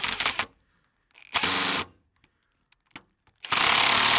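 Ryobi brushless cordless impact driver driving stainless-steel screws through wooden slats into a cast-iron bench frame. It runs in three short bursts. The last burst, starting near the end, is the longest and loudest.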